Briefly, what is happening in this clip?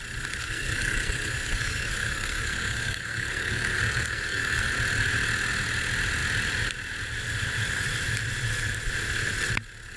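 Sealed Predator 212 single-cylinder four-stroke go-kart engine running hard at race pace, recorded onboard.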